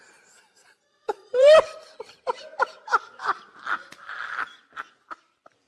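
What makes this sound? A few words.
laughter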